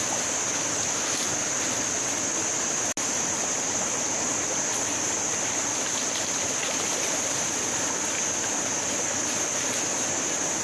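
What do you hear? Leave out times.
Footsteps rustling through dry leaf litter and brushing past twigs and branches.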